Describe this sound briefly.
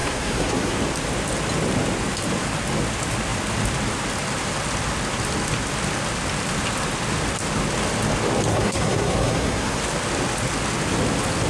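Steady rain falling.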